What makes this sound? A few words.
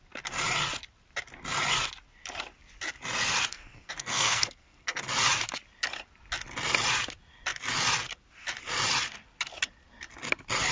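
chainsaw file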